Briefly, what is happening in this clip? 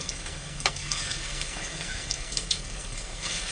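Besan and grated bottle-gourd (lauki) fritter batter sizzling in hot oil, with scattered pops. The sizzle surges a few times as more portions of batter are dropped into the oil.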